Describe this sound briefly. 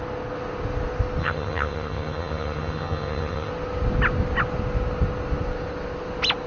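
American robin giving short, sharp chirps, some single and some in quick pairs, about seven in all, with wind buffeting the microphone.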